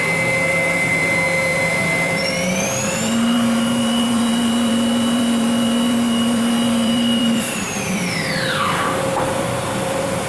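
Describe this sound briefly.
Spindle of a Makino a51nx horizontal machining center running with a steady whine.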